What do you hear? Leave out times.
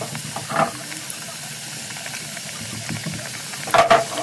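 Samosas deep-frying in a pot of hot oil: a steady sizzle of bubbling oil that grows stronger, broken by a few sharp knocks and clicks.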